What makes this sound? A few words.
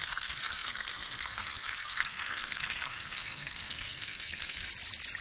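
river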